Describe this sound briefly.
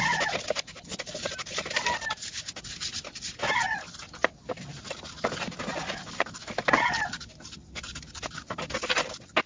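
Starter motor parts being scrubbed with a brush in a metal tray of solvent: wet brushing and rubbing, with a few sharp clinks of metal against the tray.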